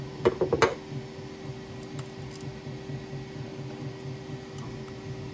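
Small handling clicks of 3D-printed plastic fidget spinner parts being fitted together by hand: a couple of clicks about half a second in and one sharp click near the end as a part is pressed into the spinner body, over a steady low hum.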